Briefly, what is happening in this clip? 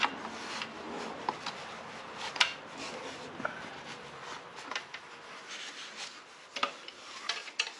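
Hands rustling and rubbing as a wiring harness is pushed through the motorcycle's frame and wiring, with scattered sharp clicks and taps of plastic and metal.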